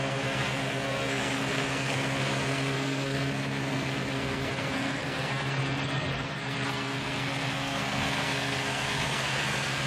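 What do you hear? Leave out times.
Zero-turn riding mower's engine running steadily while it mows grass.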